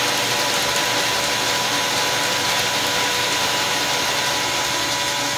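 Small electric model-railroad motors running steadily, with a faint even whine and hum. These are the motors on the wireless throttle's receivers, including a G-scale Shay locomotive throttled down to a crawl.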